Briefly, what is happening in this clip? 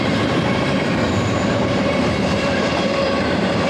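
Double-stack container well cars of a freight train rolling past, a steady rolling rumble of steel wheels on rail with clickety-clack, and a steady ringing tone held over it.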